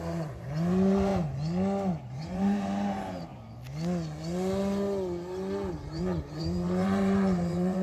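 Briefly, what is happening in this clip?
Dualsky GA8000 electric motor turning a 28-inch Xoar propeller on a 110-inch Extreme Flight Yak 54 aerobatic model plane: a loud propeller drone whose pitch wavers rapidly as the throttle is worked in a nose-up hover.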